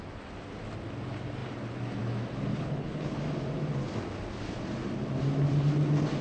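Motorboat engine running steadily, growing louder toward the end, over gusting wind on the microphone and choppy waves.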